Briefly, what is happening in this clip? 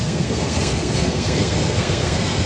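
A 71-605A (KTM-5) tram heard from inside the passenger car while running: a steady low rumble of wheels on rails and running gear.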